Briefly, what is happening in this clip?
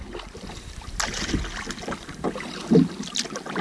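Double-bladed kayak paddle dipping and pulling through the water in repeated strokes, each with a splash and trickle of water, over a low rumble of wind on the microphone.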